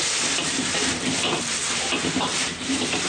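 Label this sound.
frying food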